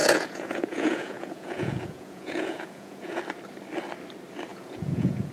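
Crispy fried-chicken crust crunching and crackling as a fried drumstick is broken open, a series of separate crunches roughly a second apart. It opens with a loud, short falling sound.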